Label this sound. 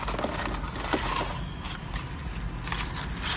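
paper rustling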